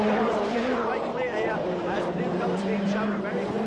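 Rallycross cars' engines revving hard as they race through a corner, their pitch stepping up and down with the throttle and gear changes.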